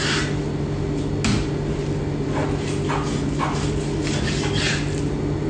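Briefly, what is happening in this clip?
Knife cutting raw pork on a cutting board.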